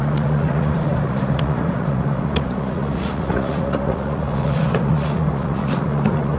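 A steady low hum with a constant low tone, with a few faint clicks scattered through it and a slightly sharper click near the end.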